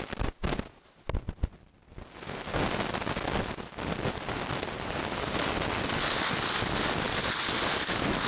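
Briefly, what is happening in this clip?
Clear plastic wrapping crinkling and rustling as an RC boat hull is pulled out of its bag and box.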